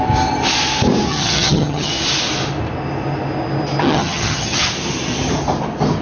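Stockholm Metro C14 car standing at a platform: several short hisses of compressed air from its pneumatic brake or door equipment, over a steady low hum.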